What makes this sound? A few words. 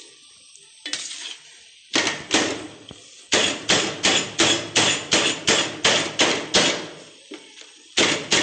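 knife chopping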